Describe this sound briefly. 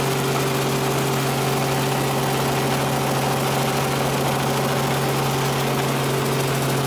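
Helicopter engine and rotor running steadily in flight, heard from inside the cabin as a constant low drone.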